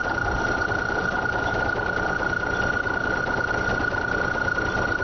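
Drill press motor running with a steady high whine while its bit drills a clearance hole through a small 16-gauge sheet-metal bracket held in a drill press vise.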